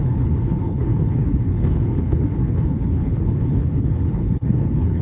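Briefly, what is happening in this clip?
Steady cabin roar of a Boeing 757-200 on approach, engines and airflow heard from a window seat with the flaps extended. A faint, steady high whine runs through the low rumble.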